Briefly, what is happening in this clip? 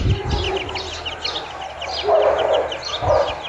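Mother hen clucking in short, repeated low calls while her chicks peep continuously in high chirps. A few low thumps come through.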